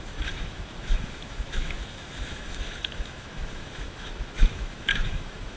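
Mountain bike rolling fast down a leaf-covered dirt singletrack, picked up by a body-mounted GoPro: a steady low rumble of tyres and wind on the microphone, with irregular short rattles and knocks as the bike goes over bumps, the loudest about five seconds in.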